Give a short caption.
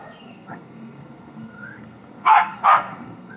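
Dog barking in short single barks.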